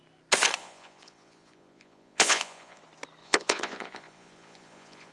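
Shotgun fire at ducks flying overhead: two loud shots about two seconds apart, followed about a second later by a quick run of quieter, sharp cracks.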